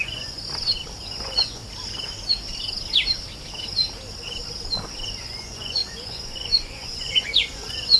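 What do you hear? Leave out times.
Bush ambience: a steady, high-pitched insect drone like a cricket chorus, with many short, downward-sliding chirps repeating irregularly over it.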